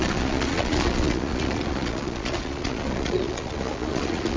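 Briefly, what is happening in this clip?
Many domestic pigeons cooing at once, a continuous low cooing with scattered short clicks.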